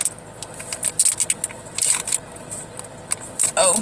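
A makeup brush set's case being handled and opened: a few short clicks and rustles, spaced about a second apart.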